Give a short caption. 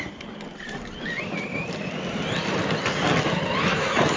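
Team Corally Kagama XP 6S RC monster truck being driven hard. Its brushless electric motor whines, rising and falling in pitch with the throttle, over a steady noise of tyres on the ground.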